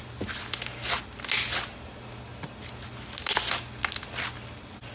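Hands kneading and pressing a soft clay slime (glue slime mixed with clay) on a countertop: soft sticky crackling and tearing sounds, with two sharper pops, one about one and a half seconds in and another about two seconds later.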